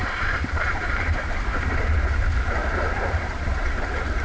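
Snowboard sliding down a packed, groomed slope: a steady hiss of the board over the snow under a gusting rumble of wind buffeting the action camera's microphone.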